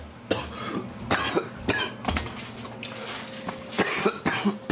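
A person coughing repeatedly in short bursts.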